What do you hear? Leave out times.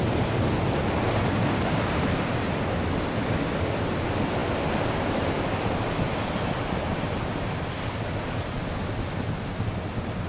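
Embraer E-Jet airliner's twin turbofan engines making a steady jet rush as it rolls down the runway.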